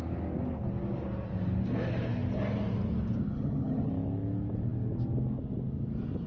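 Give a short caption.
Race pickup truck's engine running hard on an autocross course, its pitch gliding up and down as it accelerates and eases off.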